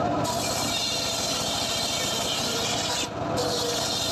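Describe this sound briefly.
Homemade bench-mounted circular saw ripping old teak planks: a steady blade-and-motor hum under a loud hissing rasp as the blade bites into the wood.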